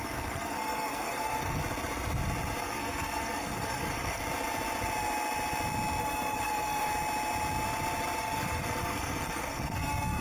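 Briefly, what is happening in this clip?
Electric hydraulic pump of a radio-controlled miniature CAT 320 excavator whining steadily.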